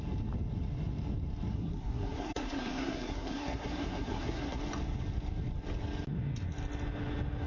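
Diesel fuel being pumped through a nozzle into a truck's fuel tank, with a steady hum joining in about two and a half seconds in. Under it, a heavy, uneven low rumble of wind on the microphone.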